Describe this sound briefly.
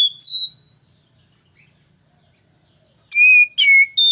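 Male oriental magpie-robin singing.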